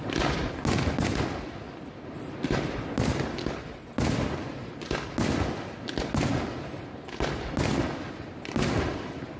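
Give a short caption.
Aerial firework shells bursting overhead.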